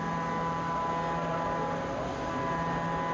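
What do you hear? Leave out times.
Steady hum of workshop machinery with several fixed pitches, including a high whine.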